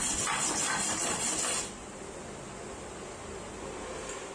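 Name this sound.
knife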